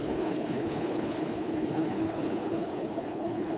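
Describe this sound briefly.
New York City Subway R160B train running through an underground station: a steady rumble of steel wheels on rail under a low electric motor hum.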